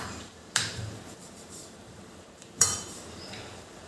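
A wooden rolling pin rolling out dough on a stone rolling board, with soft low rumbles from the strokes. Three sharp clicks and knocks come as the pin and glass bangles strike the board and each other, the third with a short ringing.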